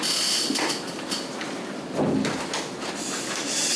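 Sheets of paper rustling and being shuffled at a desk. A longer rustle comes near the start and another near the end, with short flicks between them and a brief dull thump about one and a half seconds in.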